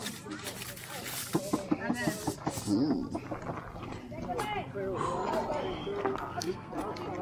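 People talking in the background, with scattered clicks and rustling close to the microphone.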